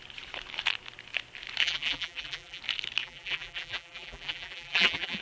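Plastic wrapper of a 2010 Score trading-card rack pack crinkling and tearing as it is opened by hand: a busy run of irregular crackles, loudest about four and a half seconds in.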